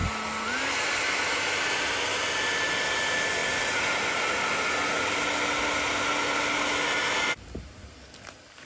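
A 1000 W Panasonic EH-ND11 hand-held hair dryer running, a steady rush of air with a thin motor whine that steps up slightly in pitch and loudness about half a second in. A short knock comes just after it starts, and the dryer cuts off abruptly near the end.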